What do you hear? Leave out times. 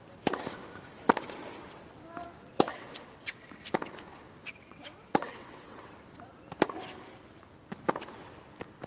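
A tennis rally.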